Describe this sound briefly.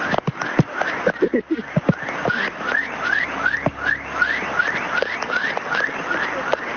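Floodwater rushing through a street, a steady noisy wash.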